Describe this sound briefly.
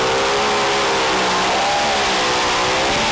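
A mini rod pulling tractor's engine runs at full throttle as it pulls the sled.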